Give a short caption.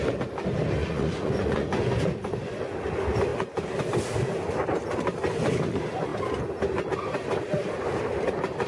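Freight cars rolling directly over a microphone set between the rails: a loud steady rumble of steel wheels on rail, with a steady hum and many irregular clicks and knocks as the wheels pass over.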